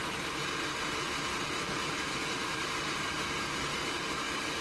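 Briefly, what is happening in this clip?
Food processor motor running steadily, blending a thick pumpkin and cauliflower purée.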